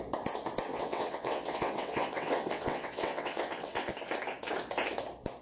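Audience applauding after a poem, a dense run of clapping that starts almost at once and stops just before the end.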